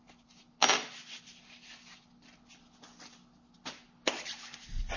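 A rag scrubbing and wiping a small metal part, the broken recliner lever coupler made of 5/8-inch square tubing, cleaning it with alcohol: irregular rubbing strokes, a sharp loud one about a second in and a busier stretch near the end with a low bump. A faint steady hum sits underneath.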